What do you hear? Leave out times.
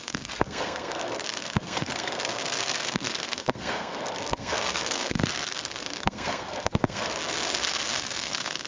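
Aerial fireworks going off in a dense, continuous barrage.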